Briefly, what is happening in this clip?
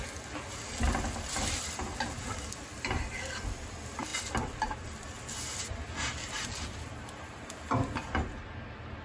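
Food sizzling in a pan while a utensil stirs it, clinking and knocking against the pan.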